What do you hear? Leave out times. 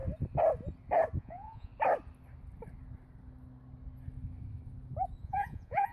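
Dachshund barking at a wild boar through a fence.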